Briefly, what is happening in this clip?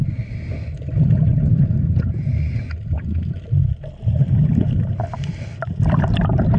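Water noise recorded underwater.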